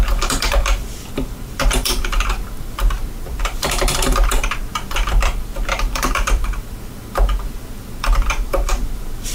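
Typing on a computer keyboard: short runs of keystrokes with brief pauses between them.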